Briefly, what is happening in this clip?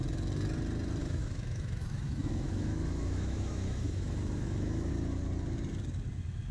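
Quad bike (ATV) engines running: a steady low engine rumble close by, with a quad revving up and down, its pitch rising and falling, as it pushes through deep mud.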